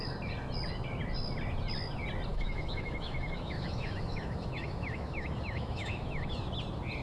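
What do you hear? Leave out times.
A chorus of wild songbirds chirping and trilling continuously, several birds overlapping, over a low steady rumble.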